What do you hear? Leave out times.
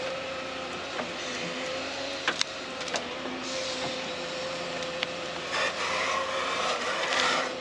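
Volvo 220E tracked excavator's diesel engine running steadily as it digs and swings, with occasional sharp knocks and clatter from the bucket and debris.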